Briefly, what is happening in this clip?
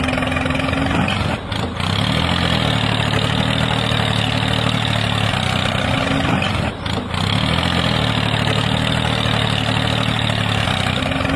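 A tractor engine running steadily.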